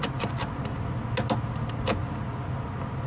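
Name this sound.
cable connector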